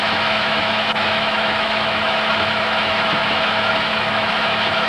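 Home-movie film projector running: steady motor and fan hum with a hiss, unchanging throughout, as the reel runs out to a blank white frame.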